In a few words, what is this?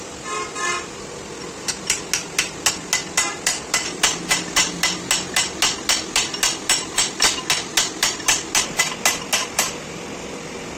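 hammer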